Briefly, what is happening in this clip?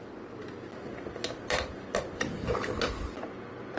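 Scattered small clicks and taps of plastic and metal as a small hand screwdriver drives screws into a 3D-printed plastic speaker case and the parts are handled.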